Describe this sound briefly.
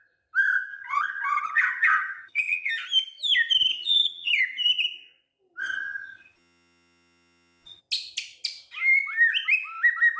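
White-rumped shama singing loud, fast runs of varied whistled phrases, with bursts of quick rattling clicks mixed in and a few short pauses between runs.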